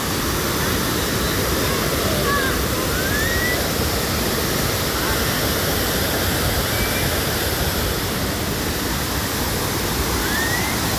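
Waterfall pouring into its plunge pool: a steady rush of falling water. A few faint, short, rising whistle-like sounds sit over it.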